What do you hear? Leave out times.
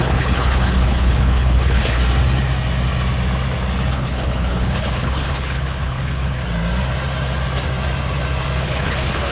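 Heavy diesel engine of earthmoving machinery running steadily at a low, rumbling pitch.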